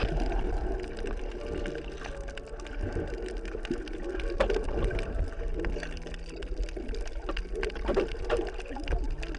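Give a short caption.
Water gurgling and sloshing close to the microphone, with heavy low rumble and many small clicks and knocks.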